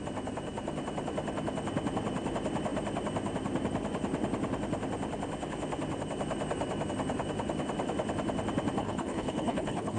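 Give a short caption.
Helicopter in flight: the rapid, steady beat of its rotor blades.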